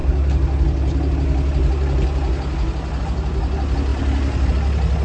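1961 Willys pickup's engine idling steadily.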